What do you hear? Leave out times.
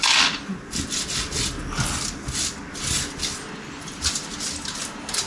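Hands crumbling and spreading dried herb seasoning inside a whole suckling pig, with the plastic bag it lies in crinkling.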